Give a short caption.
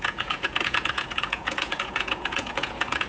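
Continuous typing on a Qisan Magicforce 68 mechanical keyboard with Outemu Brown tactile switches.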